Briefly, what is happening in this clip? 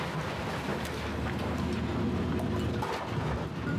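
Caterpillar 328C excavator demolishing a brick and stone building: its diesel engine and hydraulics work steadily while the bucket tears at the walls, and masonry and timber fall in repeated knocks and clatters.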